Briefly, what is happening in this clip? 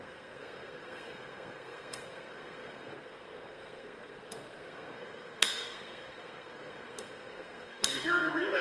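Relay contacts clicking as a thermostat cycles the relay on and off to switch a light bulb.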